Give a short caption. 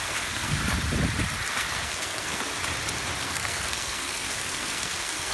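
Steady rain falling after a hailstorm, an even hiss with scattered drop ticks.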